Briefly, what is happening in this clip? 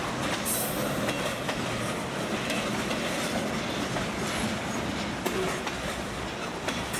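Freight cars of a mixed freight train, lumber-loaded centerbeam flatcars and boxcars, rolling past close by: a steady loud rumble of steel wheels on rail, with occasional sharp clicks.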